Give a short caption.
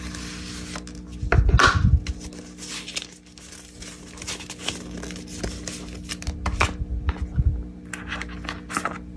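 Apple Pencil 2 cardboard packaging being handled: papery rustling and sliding as the box and paper insert are drawn out, with scattered dull knocks as pieces are set on the desk.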